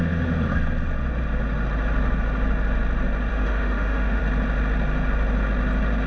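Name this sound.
motorcycle engine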